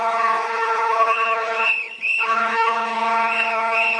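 Bagpipe playing a tune over a steady drone, with a short break in the sound about two seconds in.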